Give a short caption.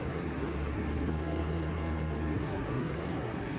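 A 2012 New Flyer Xcelsior XN40 CNG bus in motion, heard from inside: its Cummins Westport ISL G engine and Allison transmission run under road noise.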